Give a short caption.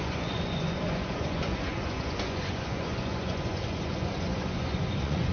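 Batter-coated chillies and vegetable fritters deep-frying in a large iron kadai of hot oil, a steady sizzle over a low rumble. A metal spatula knocks against the pan a couple of times as the fritters are turned.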